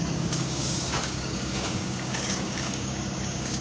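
A steady low mechanical hum, with a few faint knocks.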